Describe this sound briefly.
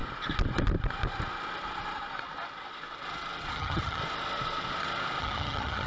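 Go-kart engine running under throttle, heard from an onboard camera, its pitch rising and falling with the corners over a steady rush of noise. Scattered knocks and rattles come through the chassis.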